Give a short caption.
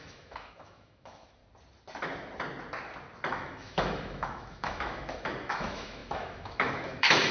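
Table tennis ball clicking back and forth on the table and on a paddle faced with Yinhe Moon Speed 53 tensor rubber, in quick rallies broken by short pauses.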